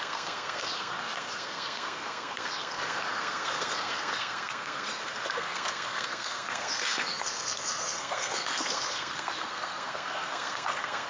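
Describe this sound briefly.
Icelandic horse feeding on duckweed in a shallow pond, its muzzle in the water: irregular wet slurping, sloshing and small splashes.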